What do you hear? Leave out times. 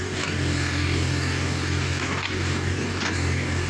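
Hyundai R30Z-9AK mini-excavator's diesel engine running steadily under hydraulic load while it digs, with a few short knocks, mostly in the latter half.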